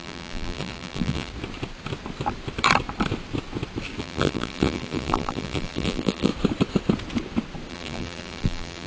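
Footsteps and scuffing through wet mud and undergrowth, a run of faint irregular knocks and rustles, with one sharp loud crack about two and a half seconds in.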